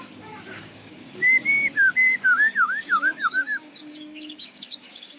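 Mugimaki flycatcher singing: a run of clear whistled notes, a few level ones and then several quick dipping ones, followed by a spill of higher, thinner chirps.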